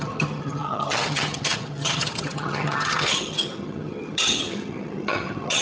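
A string of short clicks, knocks and rustles from handling food and kitchen items while sandwiches are put together.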